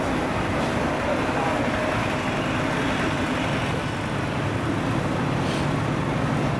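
A vehicle engine running steadily, with a dense even rumble and faint murmuring voices under it.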